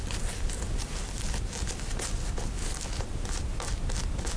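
Shaving brush being worked over a lathered, stubbly face, giving a quick run of irregular, short, scratchy strokes.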